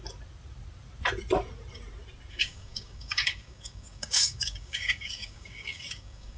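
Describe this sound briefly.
Irregular clicks, taps and light scrapes of small metal parts and hard plastic being handled as a mini chainsaw's sprocket-side housing is put back together: a spring, washer and bolt are fitted and a small screwdriver is worked. A few sharp clicks stand out.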